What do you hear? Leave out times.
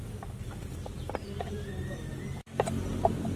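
Cleaver chopping sliced ginger on a wooden chopping board.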